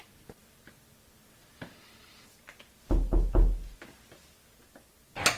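Light footsteps on a wooden floor, then three quick knocks with a deep thump on a wooden door, then a sharp clack about five seconds in as the door is unlatched.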